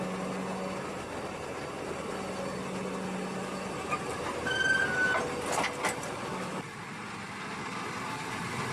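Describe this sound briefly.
Fendt 930 Vario tractor's six-cylinder diesel running under load as it pulls a slurry tanker and injector. The engine and running gear are loud as the rig passes close.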